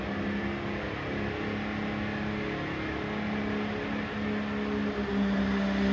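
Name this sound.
truck engine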